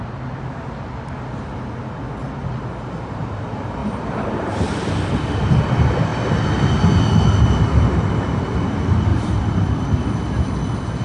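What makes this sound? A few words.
tram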